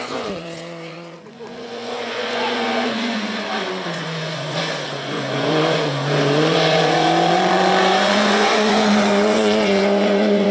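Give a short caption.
Peugeot 106 slalom car's engine revving hard.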